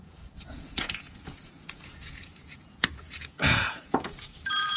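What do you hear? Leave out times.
A few scattered sharp metal taps and knocks on rusted air-brake hardware at an axle's S-cam.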